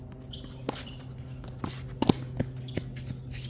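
A few sharp knocks and clicks at uneven intervals, the loudest a close pair about two seconds in, over a steady low hum.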